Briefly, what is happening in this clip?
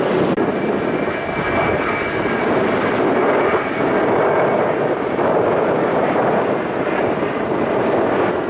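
Twin turbofan engines of a Boeing 737 climbing out after takeoff: a steady jet rumble with an engine whine that falls in pitch as the plane passes, with wind buffeting the microphone.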